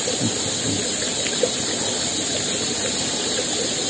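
Steady outdoor ambience: an even hiss of running water, with a constant high insect drone over it.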